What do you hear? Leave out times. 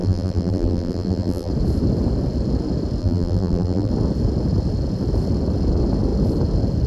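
Steady road and engine rumble heard inside a moving car's cabin, with a thin, steady high hiss above it.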